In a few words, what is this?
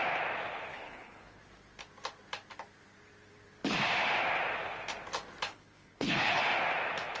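rifle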